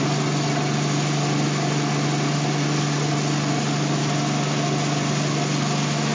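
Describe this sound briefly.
Ostad Gold 4 rice mill, driven by an electric motor, running steadily while milling paddy: a constant mechanical hum under a hiss of grain rushing through the machine.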